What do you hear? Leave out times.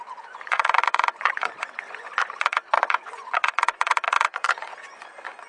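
Metal creaking and scraping in several short bursts as a thin metal plate is clamped in a bench vise and bent over with pliers.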